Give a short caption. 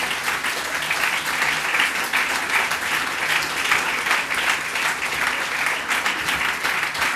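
Audience applauding at length.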